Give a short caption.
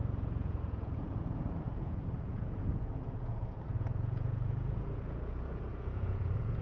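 Motor scooter riding along a road: a continuous low rumble of its small engine and the ride, swelling and easing in strength.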